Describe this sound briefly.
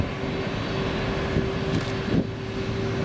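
Boeing 747-400ER's four turbofan engines at takeoff thrust during the takeoff roll.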